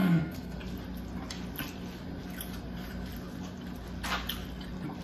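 A short closed-mouth 'mm-mm' hum of enjoyment at the start, then soft, faint squishing and scraping as a fork stirs the strands of a baked spaghetti squash half.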